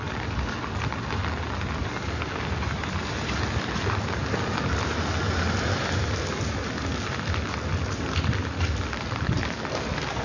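Rain falling, a steady hiss dotted with many small drop ticks, over a low steady rumble.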